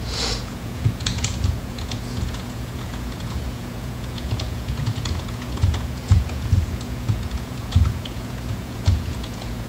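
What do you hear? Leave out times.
Typing on a computer keyboard: irregular, scattered key presses with soft thumps, over a faint steady low hum.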